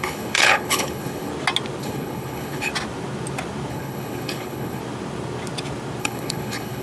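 Metal pick tool prying and scraping at a desoldered chip on a circuit board: a short scratchy scrape about half a second in, a sharp click about a second later, then a few faint ticks.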